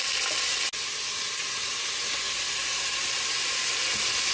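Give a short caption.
Chopped onion sizzling in hot coconut oil in a stainless steel pot.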